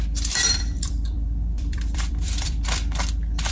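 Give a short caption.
Kitchen handling sounds: one sharp, ringing clink.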